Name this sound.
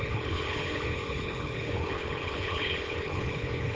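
go-kart engine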